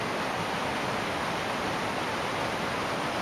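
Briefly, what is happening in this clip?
Rocky brook rushing over rapids and a small waterfall: a loud, steady rush of water with no change.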